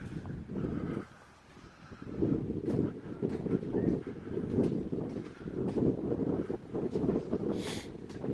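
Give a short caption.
Wind buffeting the camera's microphone.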